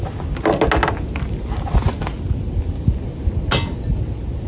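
Metal cookware being handled: a short clatter with a brief metallic ring about a second in, as the steel spatula is set down, and a single sharp knock near the end as the cast iron skillet is set on the small metal wood stove.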